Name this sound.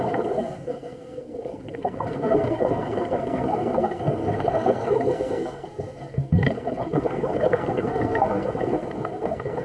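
scuba bubbles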